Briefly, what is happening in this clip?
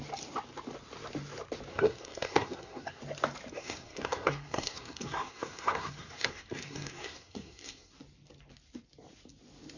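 Diamond-painting canvas and its cover paper being rolled back on itself on a wooden table.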